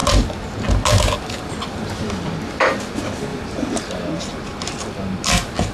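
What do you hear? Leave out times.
A large kitchen knife chopping and cracking through a fish's head and striking a wooden cutting board: a series of sharp knocks at uneven intervals, about eight in all.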